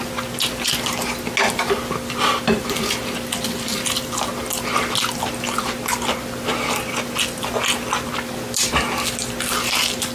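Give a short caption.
A person biting and chewing deep-fried baby back ribs: irregular crisp crunches of the fried coating and chewing sounds, with a faint steady hum underneath.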